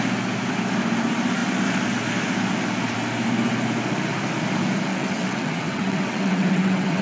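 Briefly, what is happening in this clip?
Steady, loud drone of an O&K RH400 hydraulic mining shovel's diesel engines working as it digs, with a strong low hum that swells and eases from time to time.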